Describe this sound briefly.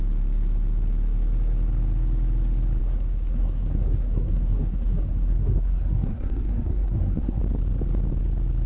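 Safari vehicle's engine running loud and steady as the vehicle moves slowly forward, a low drone.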